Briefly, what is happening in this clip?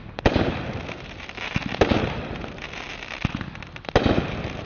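Regal Celebration consumer firework cake firing shot after shot.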